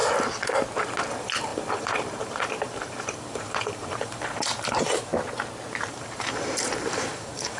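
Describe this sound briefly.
A person eating close to the microphone: chewing and biting.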